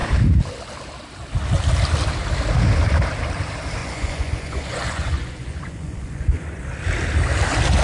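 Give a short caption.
Wind buffeting the microphone in irregular gusts.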